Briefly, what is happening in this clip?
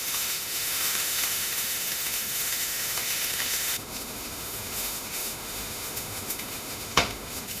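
Mung bean pancakes (bindaetteok) sizzling steadily as they pan-fry in oil.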